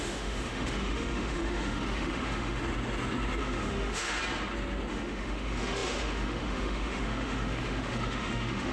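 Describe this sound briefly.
Steady mechanical rumble and hum of factory machinery.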